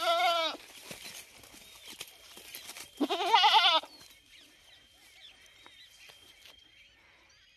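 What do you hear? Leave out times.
Male goat bleating close to the microphone.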